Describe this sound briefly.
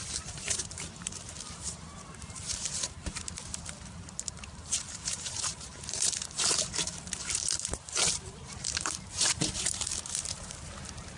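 Hands squishing, stretching and poking slime, making irregular sharp clicks and pops as air pockets in it burst.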